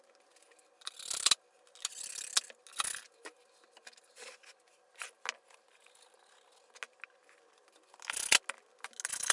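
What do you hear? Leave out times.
Wooden parts being handled on a workbench: scattered clusters of knocks, clatter and scrapes as pieces of pine moulding and MDF are picked up, set down and fitted together, with a faint steady hum underneath.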